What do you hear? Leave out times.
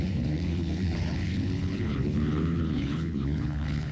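Motocross dirt bike engines racing around a track, their pitch rising and falling as the riders work the throttle through the turns.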